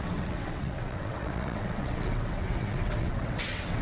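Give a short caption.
Truck engine running under load, heard from inside the cab as the truck drives over rough dirt ground.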